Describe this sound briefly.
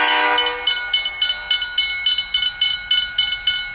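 Level crossing bell ringing in a rapid, even rhythm while the crossing lights flash.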